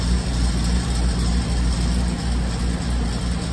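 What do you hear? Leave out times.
A steady, loud motor hum, like a machine or fan running in a workshop, holding an even pitch throughout.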